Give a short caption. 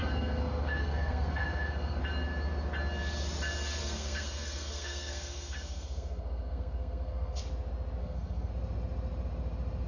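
MBTA MPI HSP46 diesel locomotive hauling a commuter train into the station: a deep engine rumble that grows louder as it draws up and passes, with a quick, even high ringing.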